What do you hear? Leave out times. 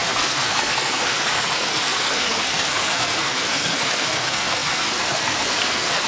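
Tall mountain waterfall dropping off a cliff onto rocks, a steady, even rush of falling water.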